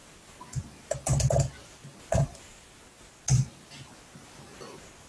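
Computer keyboard being typed on: a single keystroke about a second in, a quick run of several keys, then two more single strokes with pauses between.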